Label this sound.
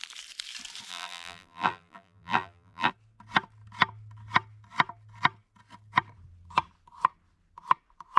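knife chopping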